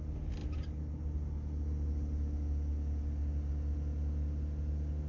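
Mazda RX-7 rotary engine, breathing through a Weber 48 IDA carburettor with short 3D-printed velocity stacks, running steadily at a light cruise, heard from inside the car as a constant low drone. It grows slightly louder about a second in, then holds steady.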